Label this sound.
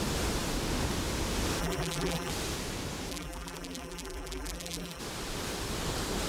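ocean waves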